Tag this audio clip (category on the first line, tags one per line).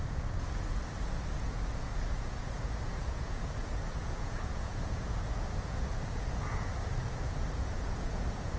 Soundscapes > Nature
alice-holt-forest
natural-soundscape
nature
raspberry-pi
phenological-recording
soundscape
meadow
field-recording